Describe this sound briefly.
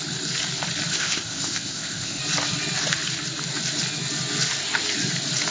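Gloved hands squeezing peeled ripe papaya to a pulp in a basin of water and rice bran: irregular wet squelching and sloshing, with plastic gloves crinkling, over a steady hiss.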